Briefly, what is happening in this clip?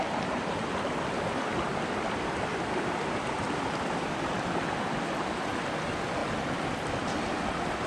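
Rushing creek water, a steady even rush that grows slightly louder.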